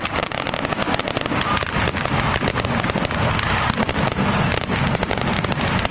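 Fireworks display going off in a rapid, unbroken string of sharp cracks and pops.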